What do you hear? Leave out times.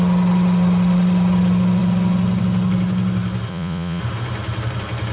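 Milling machine running with a twist drill boring into a steel crank counterweight: a steady motor hum with the cutting noise of the bit.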